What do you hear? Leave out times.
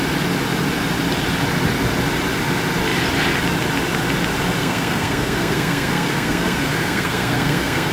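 Steady hiss of a pot of water heating on a stovetop as it comes to the boil.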